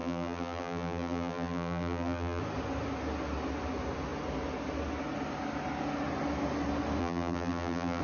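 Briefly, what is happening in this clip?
Homemade Peltier air conditioner running: its fans and coolant pump make a steady whirring with a constant low hum.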